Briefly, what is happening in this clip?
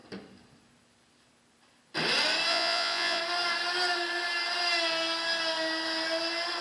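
Hand-held trigger router switched on abruptly, running at a steady high-pitched whine while it cuts the 4-inch inspection hole in the aluminum wing skin through a template.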